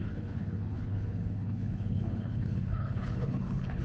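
A vehicle engine running steadily with a low, even hum.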